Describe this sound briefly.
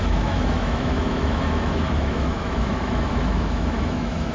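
Scania N280UB CNG city bus under way, heard from inside the passenger cabin.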